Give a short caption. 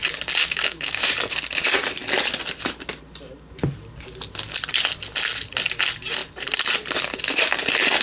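Foil trading-card packs (Panini Contenders basketball) being torn open and their wrappers crinkled, over and over, with short pauses between packs.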